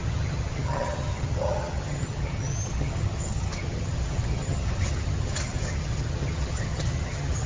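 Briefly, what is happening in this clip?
Forest ambience.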